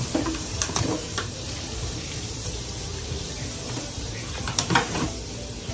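Water pouring and splashing in a kitchen sink as it is drained from a stainless steel bowl into a plastic colander, with a few light knocks of the bowl against the sink, the loudest about five seconds in.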